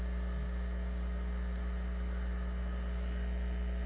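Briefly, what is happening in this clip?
Microwave-oven transformer driven by an audio amplifier, humming steadily with a low drone and a buzz above it, and a few faint ticks.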